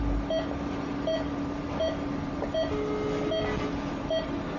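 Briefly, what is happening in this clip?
Patient monitor's pulse-oximeter beeping in time with the heartbeat.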